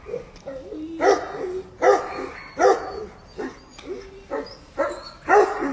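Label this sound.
dog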